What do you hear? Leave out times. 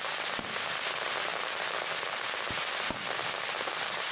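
Fireworks: a dense, steady crackling hiss from a Niagara waterfall display of falling sparks.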